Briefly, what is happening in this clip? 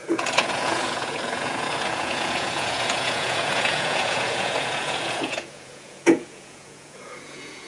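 Model railway train running on the track.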